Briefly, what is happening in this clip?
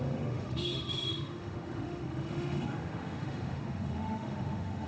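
Steady street traffic.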